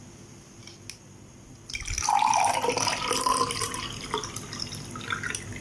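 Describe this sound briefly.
Aluminium ring-pull drink can cracked open with a sharp pop, amid light clicks of the can and glass being handled.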